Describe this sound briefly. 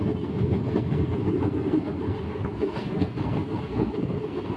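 Passenger train running at speed, heard from inside the coach by the open door: a steady rumble of wheels on rails with clicks over rail joints and wind.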